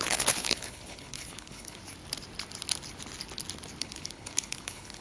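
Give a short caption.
Plastic sheet crinkling and rustling under a mother cat as she shifts over her newborn kitten.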